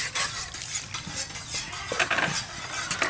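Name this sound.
rooster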